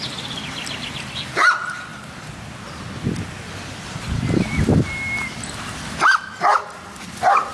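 A dog barking: a single sharp bark about one and a half seconds in, then a quick run of short barks near the end. A low rumble comes just before the five-second mark.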